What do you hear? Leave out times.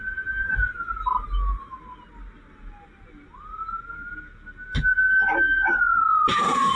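Fire engine siren heard from inside the cab, wailing in slow cycles: the pitch jumps up, holds.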